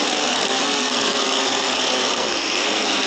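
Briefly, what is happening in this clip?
Multirotor drone's electric motors and propellers whining steadily, heard loud through the drone's own onboard camera.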